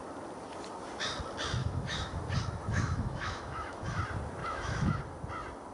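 A bird, crow-like, calling in a quick series of about nine calls over some four seconds, starting about a second in. Under it runs the steady rumble of a four-engine Airbus A340 airliner on approach.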